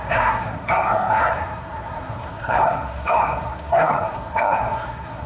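Beagle baying while running a rabbit on the scent trail: about six bays, the first two drawn out and the last four shorter and evenly spaced.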